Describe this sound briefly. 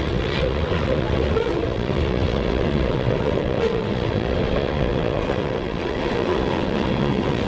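Freight cars of a manifest train rolling past on steel wheels: a steady, loud rumble and clatter of wheels on the rails.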